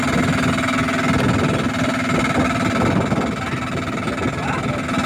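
Small engine-driven generator running steadily at a constant speed, a loud, unchanging hum.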